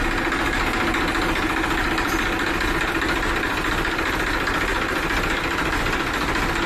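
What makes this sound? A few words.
tractor engine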